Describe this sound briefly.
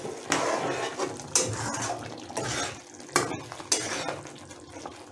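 Metal spatula scraping and clinking against a metal kadai as a thick chicken curry is stirred. The scrapes and clinks come at irregular intervals over a soft hiss.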